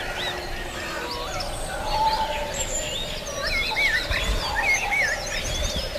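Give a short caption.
A mixed chorus of many birds singing and calling at once: overlapping chirps, whistles and quick sweeping notes, with a low rumble underneath.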